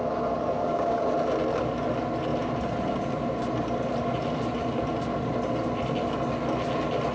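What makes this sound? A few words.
drill press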